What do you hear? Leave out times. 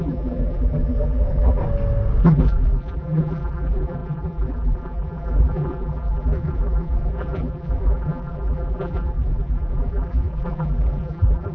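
Nankai 12000 series electric train running, heard from just behind the driver's cab. A steady low rumble of wheels on rail carries scattered sharp clicks and knocks from rail joints and points.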